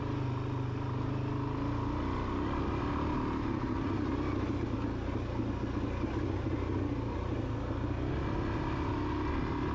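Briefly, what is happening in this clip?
Suzuki DR-Z400 dual-sport motorcycle's single-cylinder engine running while riding, its pitch rising and falling with throttle and gear changes.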